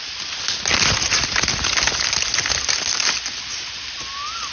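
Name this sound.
bird wings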